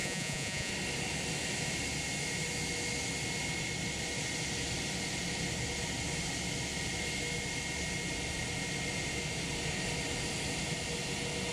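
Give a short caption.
Airbus A319's twin IAE V2500 turbofan engines running at low thrust with a steady whine as the jet moves on the runway.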